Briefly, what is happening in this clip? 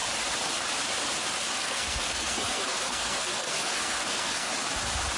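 Small waterfall splashing down a mossy rock face: a steady rush of falling water, with short low rumbles now and then.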